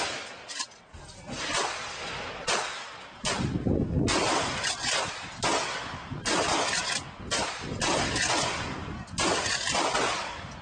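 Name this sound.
gunshot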